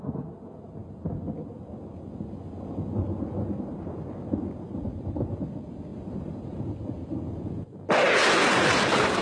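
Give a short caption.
Thunderstorm: low rolling thunder rumbling and swelling.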